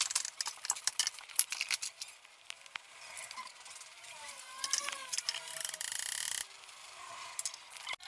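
Light metallic clicks and clinks of pliers and steel steering-gear parts being handled during reassembly of an electric power steering unit. About five and a half seconds in, a brief steady hiss stops suddenly.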